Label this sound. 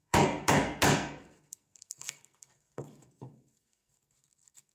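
mallet and chisel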